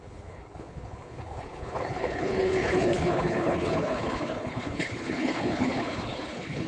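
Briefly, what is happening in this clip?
Flixtrain passenger train passing close by at speed, its wheels running over the rails.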